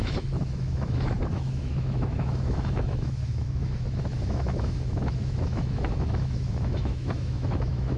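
Motorboat running across choppy lake water: a steady low engine hum under heavy wind buffeting on the microphone, with water splashing against the hull.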